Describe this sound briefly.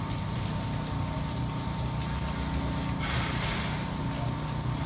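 Stationary AD60-class Beyer Garratt steam locomotive 6029 simmering in steam: a steady low hum under a thin steady whine.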